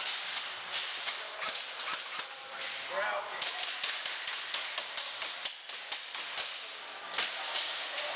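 Airsoft guns firing in an indoor arena: a rapid, irregular run of sharp cracks and BB impacts, several a second, with one louder crack near the end. A short shout cuts in about two and a half seconds in.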